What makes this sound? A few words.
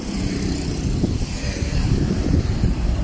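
road traffic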